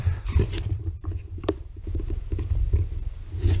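Low, steady rumbling of wind and handling noise on a handheld camera's microphone, with a couple of short rustles about half a second in and a brief sharp sound near the middle.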